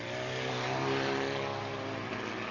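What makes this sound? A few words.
race car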